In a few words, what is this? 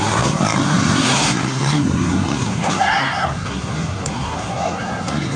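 dirt bike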